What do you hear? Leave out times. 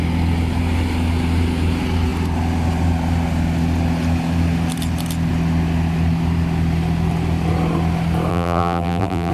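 Lifeboat launch tractor's diesel engine running steadily as it pushes the lifeboat carriage through the surf.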